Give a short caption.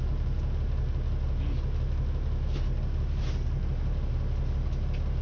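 Heavy diesel truck engine idling with a steady low rumble, heard from inside the sleeper cab. Faint short clicks and crinkles of tint film being pressed onto the window come through above it.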